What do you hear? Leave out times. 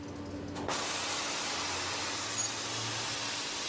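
A large industrial press in a car factory working: a steady machine hum with held tones and a few short beeps.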